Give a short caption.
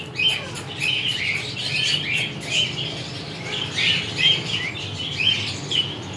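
Many birds chirping.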